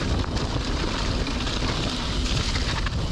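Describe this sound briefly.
Mountain bike rolling downhill over a wet, muddy and stony dirt track: steady tyre noise, with scattered knocks and rattles from the bike over bumps and stones, under steady wind noise buffeting the microphone.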